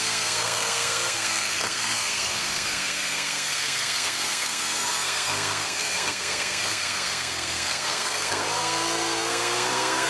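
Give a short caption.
Motorcycle engine at speed, heard from a fork-mounted camera, revving hard through the gears: its pitch climbs and drops back at each upshift, several times, over a steady rush of wind and road noise.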